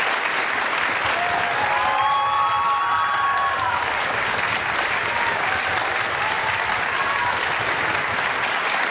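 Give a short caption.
Auditorium audience applauding steadily after a string orchestra piece, with a few cheers and whoops rising above the clapping now and then.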